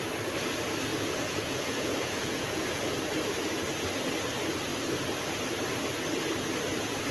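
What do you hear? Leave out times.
Steady rush of river water flowing over rocks and a small cascade, an even, unbroken sound.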